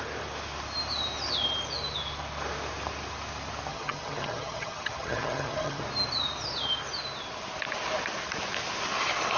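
A songbird sings the same short phrase twice, about five seconds apart: a few high notes slurring downward, over a faint low rumble. Near the end come several sharp clicks and a rustle.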